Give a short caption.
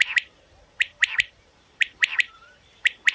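Quails calling: first a quick run of short, high chirps.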